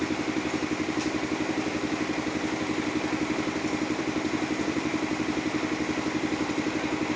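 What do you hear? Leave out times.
Band sawmill machinery running steadily, with an engine-like drone.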